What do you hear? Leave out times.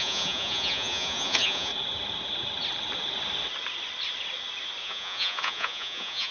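Bushveld ambience: a steady high-pitched insect drone with many short bird chirps over it.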